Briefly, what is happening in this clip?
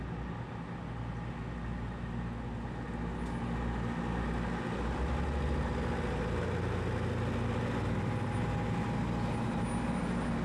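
Large tour coach bus running as it drives past, a steady low engine hum with a faint whine, slowly growing louder as it comes closer.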